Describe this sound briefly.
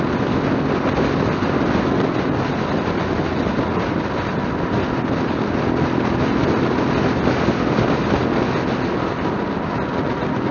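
Motorcycle cruising at steady highway speed: a constant rush of wind and road noise with a low engine hum underneath.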